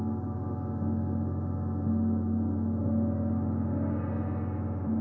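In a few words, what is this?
gong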